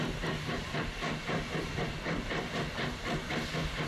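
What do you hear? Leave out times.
Virginia & Truckee #29, a 2-8-0 steam locomotive, working away under load: quick, regular exhaust chuffs over a loud steam hiss.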